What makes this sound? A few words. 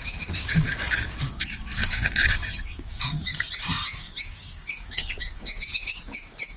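bird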